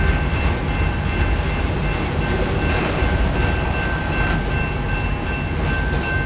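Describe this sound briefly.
Intermodal freight train of trailer-carrying flatcars rolling through a grade crossing, with a steady rumble and rattle of wheels on rail.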